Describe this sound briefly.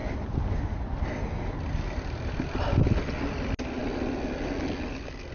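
Rocky Mountain Element C50 full-suspension carbon mountain bike riding down a dirt singletrack: a steady low tyre rumble over the trail with scattered knocks and rattles from roots and bumps.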